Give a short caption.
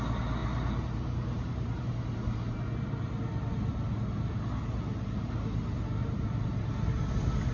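Freightliner Cascadia semi-truck's diesel engine running steadily with road noise, heard from inside the cab while driving.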